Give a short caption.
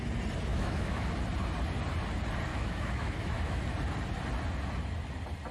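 Fowler steam roller in steam.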